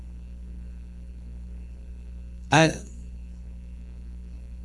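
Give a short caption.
Steady electrical mains hum with a buzz of many evenly spaced overtones, carried in the audio.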